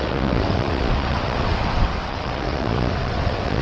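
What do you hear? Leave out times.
Ocean surf washing steadily on the beach, with wind buffeting the microphone as a low rumble.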